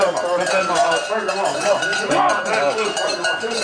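Many large cowbells worn by costumed parklji (Krampus figures) clanging and jangling together as the group walks, a dense, continuous metallic din.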